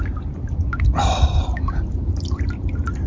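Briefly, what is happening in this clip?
Water dripping and trickling off a large carp held just above the lake surface, in many small irregular drips.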